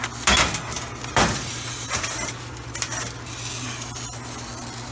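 Metal baking pan and the oven's wire rack clanking as the pan is set in the oven: two loud clanks about a second apart, then a few lighter clinks.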